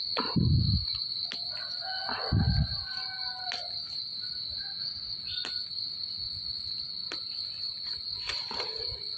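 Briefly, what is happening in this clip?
Night insects chirring steadily at a high pitch.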